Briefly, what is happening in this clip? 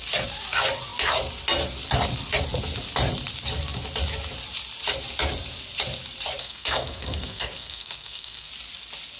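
Metal spatula scraping and knocking against a metal wok as scrambled egg and ham are stir-fried, over a steady sizzle.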